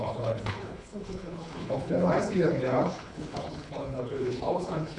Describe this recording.
guided tour through sooneck castle (3), visitors on the spiral stairs to the first floor, different rooms, guide continues the tour, the city, the country & me: october 17, 2010